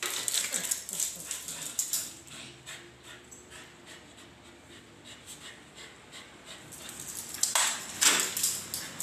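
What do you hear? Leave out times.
A Shih Tzu and a Corgi scuffling with each other: whimpers and a few sharp barks.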